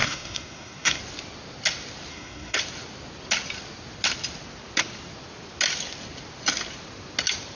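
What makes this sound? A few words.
hand tool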